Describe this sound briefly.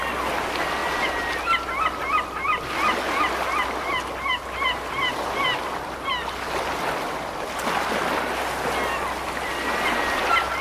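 Steady wash of ocean waves with gulls calling, in three bouts of quick, repeated short calls.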